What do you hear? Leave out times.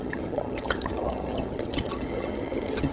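A person chewing and biting food, with occasional crunches and many short, sharp clicks.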